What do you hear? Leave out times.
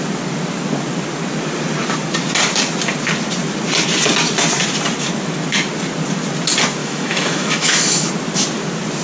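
Scattered light clicks and taps of hard plastic drone batteries and gear being handled and set into a foam-lined plastic hard case.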